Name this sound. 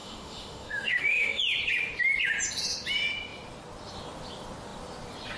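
bird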